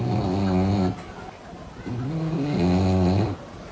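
French bulldog snoring in its sleep: two long, low snores about two seconds apart, each lasting over a second.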